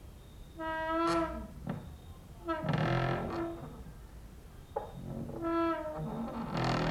cricket outside, exercising creaking with wooden doors inside